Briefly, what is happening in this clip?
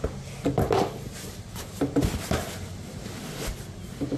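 A series of knocks and clunks, like things being handled or opened, over a steady low hum.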